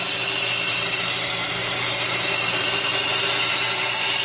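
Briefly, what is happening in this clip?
Belt sander motor starting up with a steady hum.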